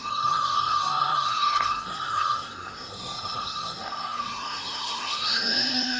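Electric motor and propeller of a DW Foamies Juka 40" foam aerobatic RC plane whining in flight, steady at first, then rising in pitch about five seconds in as the motor speeds up.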